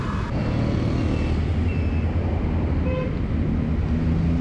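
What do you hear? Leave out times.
Busy road traffic: cars and motorcycles going past with engines running.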